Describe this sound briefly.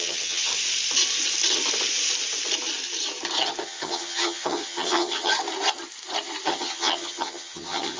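Ground chili and shallot spice paste sizzling in hot oil in a metal wok while a metal spatula stirs it, sautéed until fragrant.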